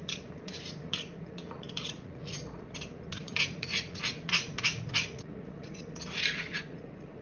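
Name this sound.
mortar and pestle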